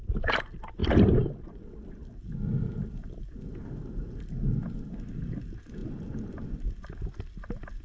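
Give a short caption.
Water sloshing and splashing.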